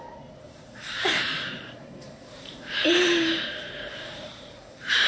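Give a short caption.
A person's breathy, wordless vocal sounds.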